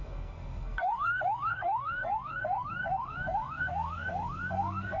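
Ambulance siren on a fast yelp: a rising wail that snaps back and repeats about two and a half times a second. It cuts in about a second in, after a low rumble.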